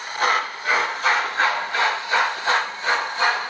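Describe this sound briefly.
Zimo sound decoder in a Hornby OO gauge model of the LNER A4 locomotive Bittern, playing a steam exhaust chuff through the model's speaker as the loco runs.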